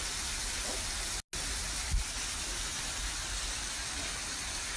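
Steady rushing hiss of rainwater pouring off a sandstone rock face as a small waterfall. The sound cuts out for an instant about a second in, and a single dull bump follows soon after.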